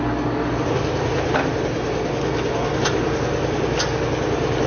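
Heavy truck batteries being slid and lifted out of their battery box: a few sharp clicks and knocks over a steady mechanical drone.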